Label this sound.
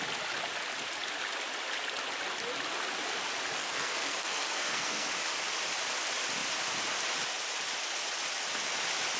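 stream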